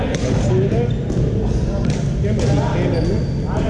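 Badminton rackets striking a shuttlecock, several sharp clicks a second or two apart, in a large sports hall full of steady background noise and voices.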